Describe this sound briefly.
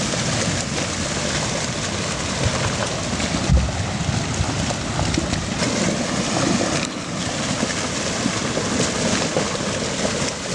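Debris flow of a mountain torrent: a steady rushing of muddy water carrying rocks.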